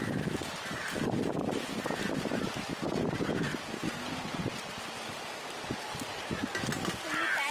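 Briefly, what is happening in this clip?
A metal ladle scooping rice from an aluminium pot and knocking on it in a few sharp clinks, with foil pouches rustling as they are handled and filled.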